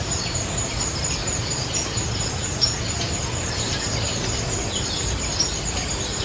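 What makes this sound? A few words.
birds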